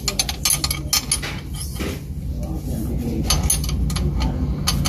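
Irregular sharp metallic clicks and clinks from a hand tool working a fan-shroud nut on the engine. The clicks come thick in the first second or so, then more sparsely with a few near the end.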